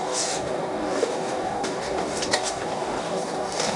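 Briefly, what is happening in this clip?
Closed auto heat press pressing a polyester tea towel: a faint steady hum with a few soft ticks and brief hisses.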